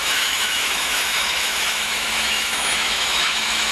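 Pulley-driven drilling machine running steadily while boring holes in wood: a continuous noisy whir over a low hum.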